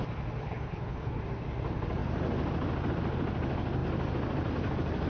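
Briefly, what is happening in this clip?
Racing kart's engine running at race pace, heard from the onboard camera along with road and air noise.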